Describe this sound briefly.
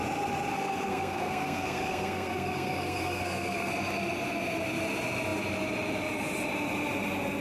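JR East E235 series Yamanote Line electric train pulling into the station as it slows. Its inverter-driven traction motors whine in several tones that slowly fall in pitch, over the steady rumble of wheels on the rails.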